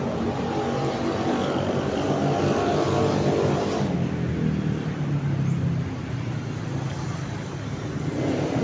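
Motor vehicle engines from nearby road traffic, a steady running noise that eases off about halfway through and builds again near the end.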